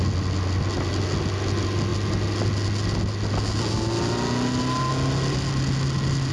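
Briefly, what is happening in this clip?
Vehicle engine droning steadily under way, with road and wind noise.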